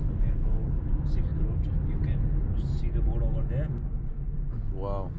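Road noise inside a moving car's cabin: a steady low rumble of tyres and engine at cruising speed. Faint voices murmur in the cabin, with a short vocal sound near the end.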